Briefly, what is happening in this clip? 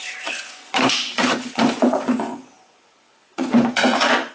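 Hard items knocking and clinking as they are handled and set down, in several short clusters of clatter with quiet gaps between.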